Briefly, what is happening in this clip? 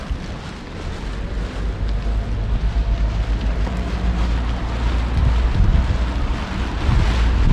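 Wind and heavy rain on a camera microphone.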